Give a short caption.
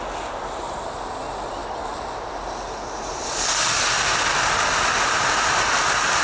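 Old 'All in One' ground fountain firework.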